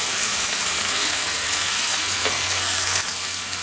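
Oil sizzling steadily around whole small fish frying in a pan as a masala paste goes on top. The sizzle drops a little in level about three seconds in.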